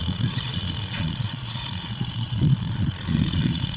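Diesel engines of Kubota tractors running while they plough, heard as an uneven low rumble.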